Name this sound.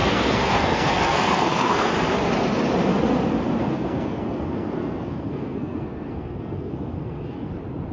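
jet aircraft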